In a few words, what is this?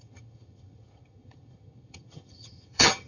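sewing machine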